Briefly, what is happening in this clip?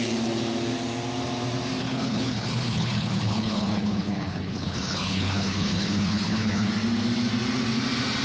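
A pack of mini trucks racing on a short oval, their engines running hard together. The engine pitch falls and rises again as the trucks come past and lap the track.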